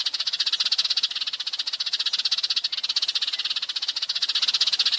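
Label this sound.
sparrow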